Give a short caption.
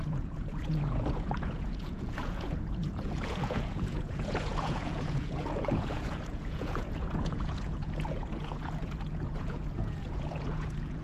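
Kayak paddle strokes splashing and dripping in the water, with wind buffeting the microphone. A faint steady low hum runs underneath.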